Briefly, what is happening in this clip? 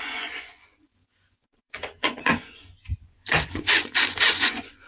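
Clicking and rattling of metal cabinet-door hardware as a concealed hinge's adjustment screw is tightened.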